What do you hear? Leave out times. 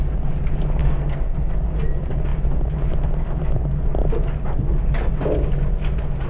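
Steady low hum of a quiet classroom's room tone, with faint scattered clicks and rustles.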